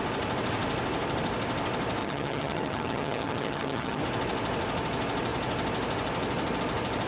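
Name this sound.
diesel engine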